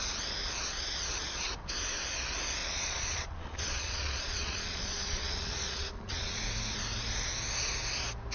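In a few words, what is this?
spray can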